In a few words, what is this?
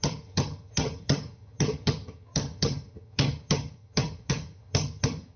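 basketball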